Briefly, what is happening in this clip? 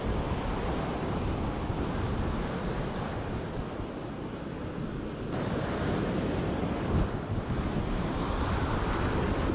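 Surf breaking and washing up a sandy beach close by, with wind buffeting the microphone as a low rumble.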